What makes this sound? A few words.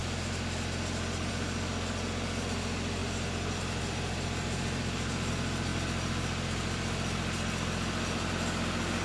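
tractor engine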